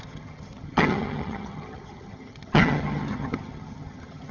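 Aerial firework shells bursting: loud booms about a second in, again near the three-second mark and once more at the very end, each trailing off over a second or so. Faint crackles between the booms.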